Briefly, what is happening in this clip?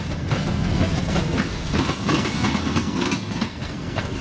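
Freight train of covered hopper cars rolling past, steel wheels clicking and clattering over the rail joints above a steady low rumble.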